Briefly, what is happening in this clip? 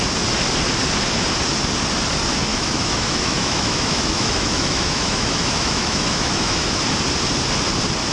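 Steady rush of wind noise from the airflow over a camera mounted outside under the wing of a Cessna 172 Skyhawk in flight, an even, unbroken hiss that covers everything else.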